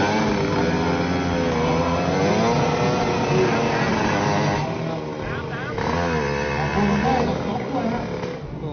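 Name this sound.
motorcycle engine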